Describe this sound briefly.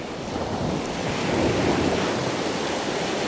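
Sea water washing, a steady rush of waves that swells and eases.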